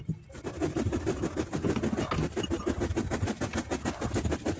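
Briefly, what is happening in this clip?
A Suzuki Alto's rear brake drum being worked by hand onto the hub over new brake shoes, metal rubbing and scraping in rapid strokes. It comes in several spells with short pauses between them.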